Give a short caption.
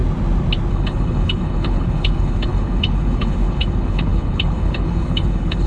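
Semi-truck engine running, heard from inside the cab.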